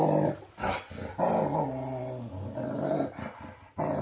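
A husky growling and grumbling in a few drawn-out, pitched vocal stretches: protest at being held down for nail trimming.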